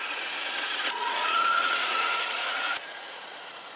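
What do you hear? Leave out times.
HPI E10 radio-controlled drift car's 19-turn electric motor whining, rising and falling in pitch with the throttle, while its tyres squeal and scrub on the pavement as it slides.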